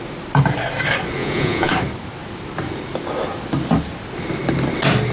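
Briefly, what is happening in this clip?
A cylinder record being handled and slid onto the mandrel of an Edison Standard Model A phonograph: light scraping and four sharp knocks.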